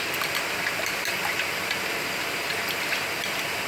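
Small metal spoon clinking lightly against a glass bowl in quick irregular ticks while stirring custard powder into a little water, over a steady background hiss.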